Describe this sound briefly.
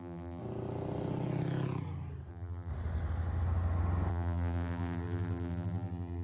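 Older heavy trucks, among them a Scania 144L 460 tractor unit, driving past one after another: each diesel engine swells as it comes by and fades away with a falling pitch, several times over.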